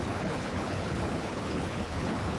Soundscapes > Indoors
Raining-softly-on-roof-from-inside
This was recorded in my last floor appartment, and it was raining a little on the roof juste above my head. Soft ambiance for the background.
appartment, weather, inside, cozy, ambiance, rain